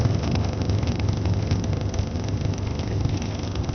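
Motorboat engine running steadily at one speed, a constant low hum that does not rise or fall.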